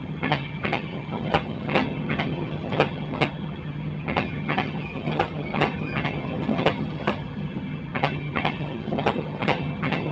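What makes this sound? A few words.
train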